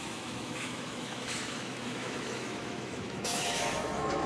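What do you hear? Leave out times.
Single-decker diesel bus pulling up at a stop, its engine running steadily.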